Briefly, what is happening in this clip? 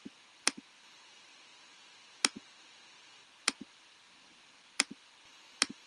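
Sharp, separate clicks of a computer keyboard and mouse, irregularly spaced and often in quick pairs, about twenty in all.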